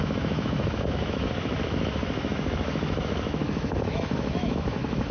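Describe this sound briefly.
Single-cylinder engine of a Cambodian walking tractor (kou yun) running steadily with a rapid, even thudding as it pulls a trailer over a rough dirt track.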